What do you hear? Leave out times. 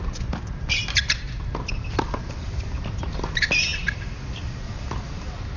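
Tennis ball bouncing and being struck by racquets on a hard court.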